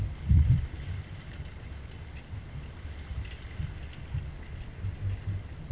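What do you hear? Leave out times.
A small sailboat under sail: an uneven low rumble of wind on the microphone and water along the hull.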